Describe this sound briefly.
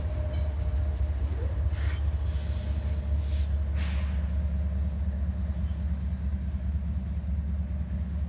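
Diesel freight locomotives, an Iowa Interstate unit and Norfolk Southern 9918, passing close by with a heavy low engine rumble.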